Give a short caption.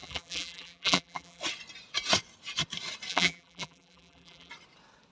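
Heavy digging shovel scraping and chopping into loose, stony soil.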